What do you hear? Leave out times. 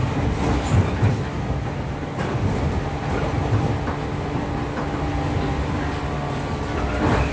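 Interior running sound of a JR 415 series EMU motor car (MoHa 415-520) moving at speed: steady rumble and hum of the wheels, gears and MT54 DC traction motors beneath the floor.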